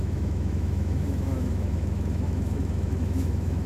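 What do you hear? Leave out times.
Inside a moving MAZ-226 diesel bus: the engine and drivetrain run with a low rumble that swells and eases.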